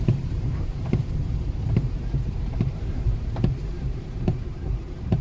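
Inside a car driving on a rain-soaked highway: steady road and engine rumble with the hiss of rain, and windscreen wipers knocking at a regular beat, about once a second.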